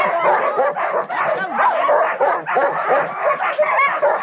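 A yard full of sled dogs barking and yelping all at once, many overlapping calls in a continuous din: the excited clamour of a team worked up and eager to run.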